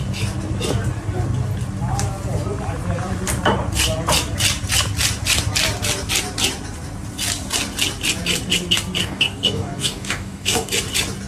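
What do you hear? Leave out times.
A large whole fish being scaled with a blade on a plastic cutting board.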